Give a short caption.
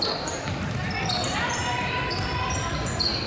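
Basketball being dribbled and bouncing on a hardwood gym floor during play, with players and coaches calling out, echoing in a large gym.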